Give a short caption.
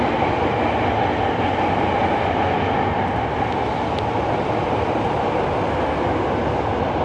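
Eidan (Tokyo Metro) 7000 series subway train running through a tunnel, heard from inside the car. It makes a steady, loud running noise, the train's distinctive "kotokoto" running sound.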